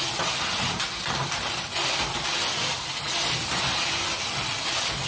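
Small electric motors of Hexbug BattleBots toy robots whirring steadily as they drive and spin their weapons, with scattered clicks and knocks of plastic parts striking each other and the arena.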